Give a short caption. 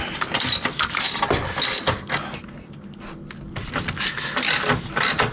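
Socket ratchet clicking in irregular runs as a fastener is worked loose.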